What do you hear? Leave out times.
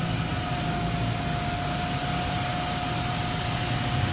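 Fire engine running steadily to drive its pump as it pumps out floodwater, a low drone that swells and eases.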